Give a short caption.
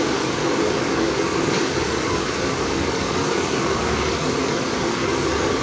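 A short knock.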